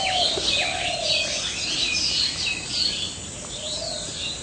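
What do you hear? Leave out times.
Birds chirping and singing in spells of quick, repeated high notes, with a lower call repeating underneath and a steady high-pitched hum behind them.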